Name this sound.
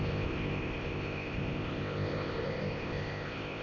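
drone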